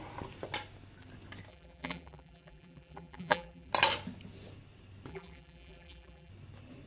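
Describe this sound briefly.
Scattered clinks and knocks of a metal cooking pot and spoon against a ceramic plate as stuffed grape leaves are served out, with soft wet sounds of the food sliding.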